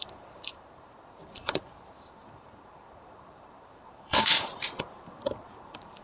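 A single shot from a Daystate Air Wolf pre-charged air rifle firing .177 pellets, a sharp crack about two-thirds of the way through with a short ring-out and a few fainter clicks after it. A fainter click comes about one and a half seconds in.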